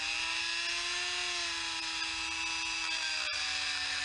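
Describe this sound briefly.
Corded rotary tool spinning a cleaning bit inside a pressure washer pump head's check-valve bores.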